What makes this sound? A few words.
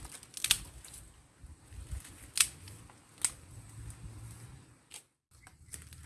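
clicks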